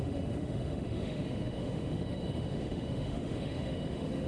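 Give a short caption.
Sport motorcycle engine running at steady speed on a circuit, its note rising slowly. Heavy wind rush on the onboard microphone.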